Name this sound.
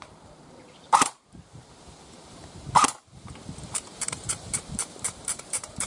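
airsoft gun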